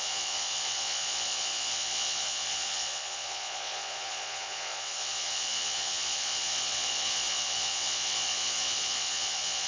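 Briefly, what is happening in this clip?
Sawmill band saw running its blade through a thick timber, a steady hiss with a high whine.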